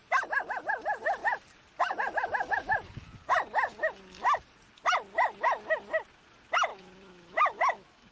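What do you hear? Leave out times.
A dog barking over and over.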